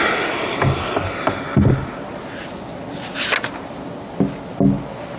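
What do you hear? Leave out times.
Scattered knocks and thumps of people moving about desks and chairs.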